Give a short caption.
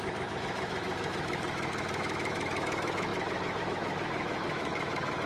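Tractor engine running steadily at idle, with a knocking, diesel-like rumble.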